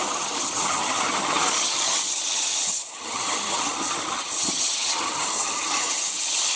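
Gas cutting torch hissing steadily as its jet blows through a red-hot steel flywheel ring gear, cutting it apart in a shower of sparks. The hiss dips briefly about three seconds in.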